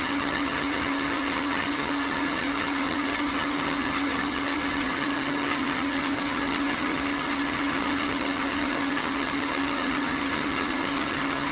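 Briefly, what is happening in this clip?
Countertop electric blender with a plastic jar running at steady full speed, blending tomatoes into juice: a loud, even motor whine.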